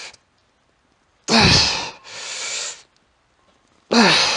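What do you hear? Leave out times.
A weightlifter breathing hard through a set of barbell bench presses.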